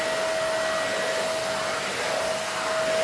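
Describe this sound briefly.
Ferrex 30L 1200 W wet and dry vacuum cleaner running while its floor nozzle is pushed over carpet: a steady rush of suction air with a strong steady motor whine, rising and falling a little in loudness as the tool moves.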